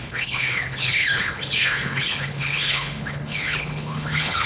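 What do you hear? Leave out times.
Macaques screaming and squealing.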